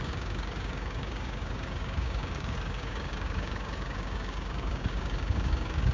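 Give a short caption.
Isuzu garbage compactor truck's diesel engine idling steadily.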